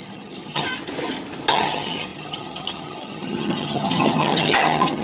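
Several sharp knocks or clanks, the loudest about two seconds in and near the end, with a few short high chirps between them.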